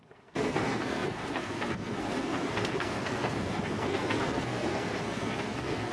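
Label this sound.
wind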